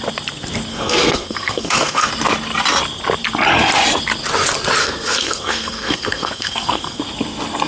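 Close-up mouth sounds of a man chewing boiled buffalo skin: repeated wet clicks and crunching, with a longer, louder wet sound about three and a half seconds in.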